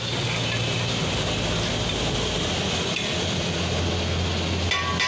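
A metal rod knocking against the rim of an aluminium cooking pot (degh): about four quick, ringing clinks near the end. A steady rushing background noise runs throughout.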